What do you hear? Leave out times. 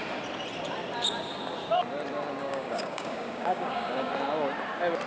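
Table tennis balls being struck by bats and bouncing on tables: a scattered, irregular series of sharp clicks from rallies, over indistinct voices in the background.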